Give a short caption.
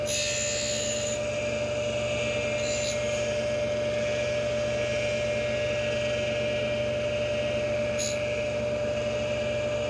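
Tool post grinder running with a steady high whine while its wheel grinds the teeth of a horizontal mill cutter.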